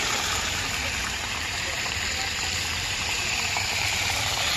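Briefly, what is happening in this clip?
Battered crabs deep-frying in a wok of hot oil: a steady sizzle with a low, even rumble beneath it.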